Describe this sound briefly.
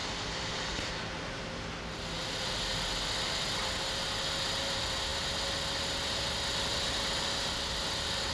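Steady hiss of compressed air rushing through an Airfloat air-caster turntable's air casters and pneumatic drive as the table is floated and turned.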